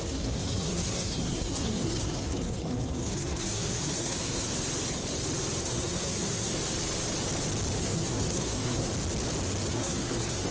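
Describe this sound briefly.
Kart engine running hard as the kart laps the track, heard from an onboard camera mounted on the kart; loud and steady throughout.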